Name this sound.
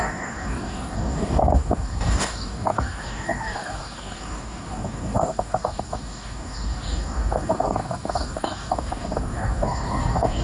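rooster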